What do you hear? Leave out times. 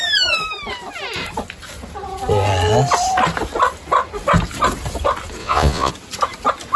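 Backyard hens clucking in short, scattered calls.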